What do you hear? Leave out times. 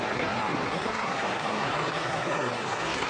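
Jonyang JY230E hydraulic excavator's diesel engine running steadily while the machine swings and works its boom and arm.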